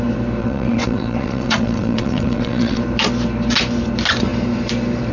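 Gorilla tape being pulled from the roll and handled: about six short, sharp ripping crackles, spaced irregularly, the strongest in the second half.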